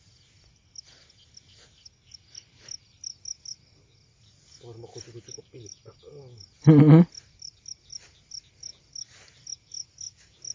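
A field cricket chirping in the grass: a steady series of short, high chirps, about three a second, growing more regular through the second half. A little past halfway a brief human voice or hum, preceded by a faint murmur, is the loudest sound.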